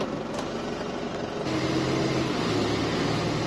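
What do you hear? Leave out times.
Motor boat's engine running under way, under an even rushing noise.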